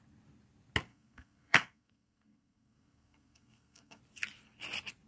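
Handling noise: two sharp clicks about three-quarters of a second apart, then scattered light clicks and a short rustle near the end.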